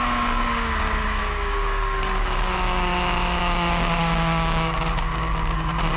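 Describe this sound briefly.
Sport motorcycle engine heard from onboard at track speed, its pitch falling and rising several times with throttle and gear changes through the corners.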